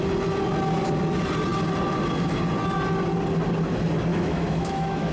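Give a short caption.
Train running at speed, heard from the rear cab of an ex-Kanto Railway Kiha 350 diesel railcar: a steady rumble of engine and wheels with a few clicks over rail joints. The locomotive at the head of the train sounds its horn on and off.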